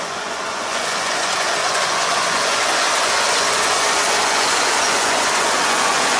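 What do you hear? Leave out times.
Rice combine harvester working through standing rice, its engine and cutting and threshing gear making a steady loud noise.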